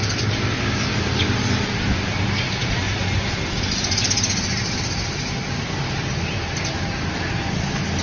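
Outdoor ambience: a steady low hum with small birds chirping now and then, and a brief high trill about three and a half seconds in.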